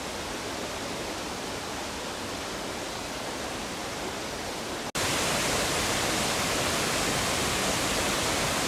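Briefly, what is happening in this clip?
Steady rush of a rain-swollen mountain stream.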